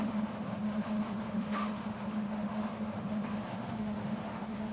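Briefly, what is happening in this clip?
Stand mixer motor running with a steady hum as its whisk beats batter in a steel bowl, with a few sharp clicks.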